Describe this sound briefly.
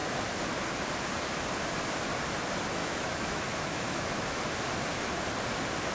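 Kuang Si Falls, a tiered waterfall cascading over rock ledges: the steady, even rush of falling water.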